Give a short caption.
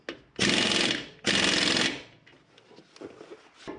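Impact wrench running in a series of short bursts.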